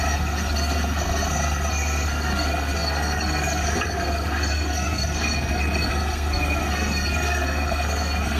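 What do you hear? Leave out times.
Truck-mounted DTH borewell drilling rig running steadily while drilling: a constant low drone with a steady high-pitched whine over it.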